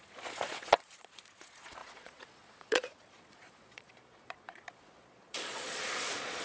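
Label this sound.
water on fire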